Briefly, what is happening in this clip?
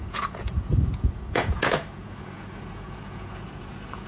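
Handling noise from a cordless power tool and its battery pack.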